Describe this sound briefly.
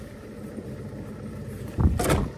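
Hallberg-Rassy 352 sailboat under way.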